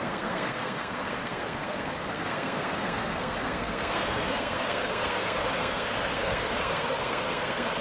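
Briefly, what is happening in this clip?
Shallow mountain stream rushing steadily over rocks.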